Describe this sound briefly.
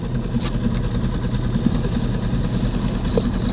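Small outboard motor idling steadily, a constant low hum.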